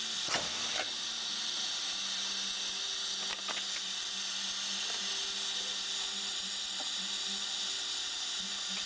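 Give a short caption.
Burrito label-wrap machine running, a steady high whine and hiss from its drive and label feed, with a few sharp clacks from its mechanism.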